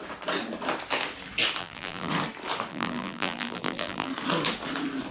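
A pack of Shiba Inu puppies growling as they tussle over a bag, with the bag rustling and crinkling and claws scrabbling throughout.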